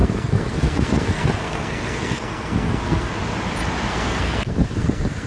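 Road traffic noise from slow-moving lines of cars, with wind buffeting the microphone.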